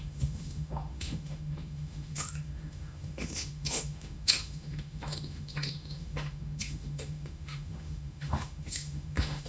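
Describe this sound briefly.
A person chewing a mouthful of baked spaghetti: faint, irregular wet mouth clicks and smacks, over a steady low hum.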